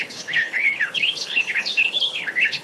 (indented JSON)
{
  "title": "tondatei.de: rheindelta, fussach, vogelreservat",
  "description": "vogelgezwitscher, vogelgesang, schiff",
  "latitude": "47.50",
  "longitude": "9.67",
  "altitude": "396",
  "timezone": "Europe/Berlin"
}